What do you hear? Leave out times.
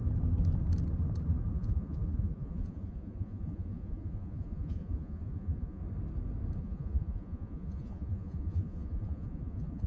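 Inside a Ford car on the move: a steady low rumble of engine and road noise heard from the cabin.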